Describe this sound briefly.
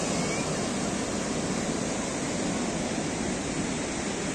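Steady rush of sea surf washing onto the shore, mixed with wind on the microphone.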